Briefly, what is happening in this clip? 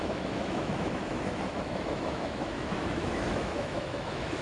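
Freight train of autorack cars rolling past at close range, a steady loud rumble of steel wheels on rail.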